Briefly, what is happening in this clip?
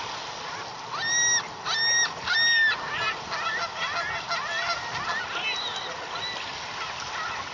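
Ring-billed gull calling loudly.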